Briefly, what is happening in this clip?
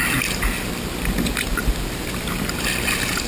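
Kayak paddles dipping into calm water: faint, occasional splashes and drips from the blades.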